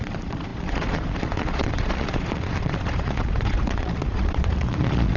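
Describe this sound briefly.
Steady rain hissing on a wet road and trees.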